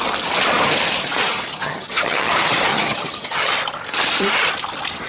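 Water sloshing out of a roof-mounted tank and splashing down through the sunroof onto the car's occupants, in several splashing surges.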